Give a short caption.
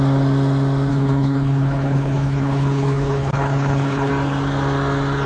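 A 4WD's engine running steadily at one held speed: an even, unchanging drone.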